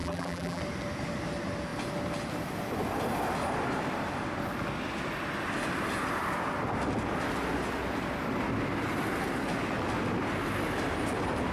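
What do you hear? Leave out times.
Passenger train hauled by an EP1M electric locomotive rolling past slowly as it arrives, wheels clattering over the points.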